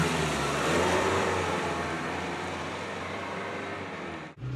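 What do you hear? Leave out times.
1987 Mercedes-Benz G-Wagen 240 GD's diesel engine pulling through the gears of its manual gearbox, its note rising several times under acceleration, together with loud wind and road noise. The sound comes in three cut-together stretches, the first mostly wind and road noise.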